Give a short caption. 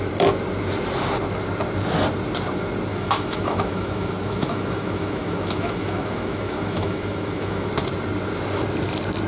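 Small blued steel screws and steel tweezers clicking against a glass dish of oil.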